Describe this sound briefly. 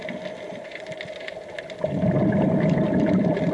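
Scuba diver's exhaled bubbles from the regulator, heard underwater.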